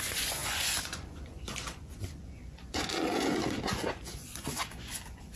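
Hands handling a page in a plastic sheet protector and a deck of tarot cards on a wooden table: rustling and sliding, loudest about two and a half seconds in, with a single tap near the end before the sound cuts off suddenly.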